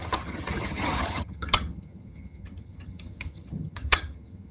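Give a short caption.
Bubble wrap and plastic packaging rustling and crinkling as new cookware is unwrapped from its box.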